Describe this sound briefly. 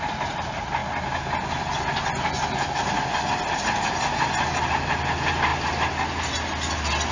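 Heavy diesel earthmoving machinery working: a big diesel engine running under load that swells and eases, over a continuous metallic clatter and rattle.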